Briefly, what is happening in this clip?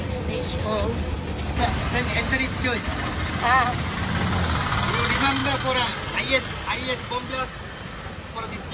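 Auto-rickshaw (tuk-tuk) engine running with a steady low drone, heard from inside the open cabin while riding through traffic.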